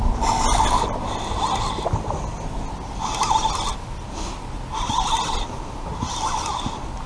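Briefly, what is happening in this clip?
Baitcasting reel being cranked in repeated short spells as line is wound in under load from a hooked bass.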